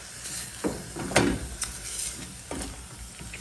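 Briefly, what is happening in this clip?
Wooden fufu stick stirring and working stiff corn fufu dough in a stainless steel saucepan.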